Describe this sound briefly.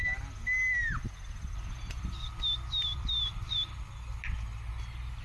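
Whistling: a short note.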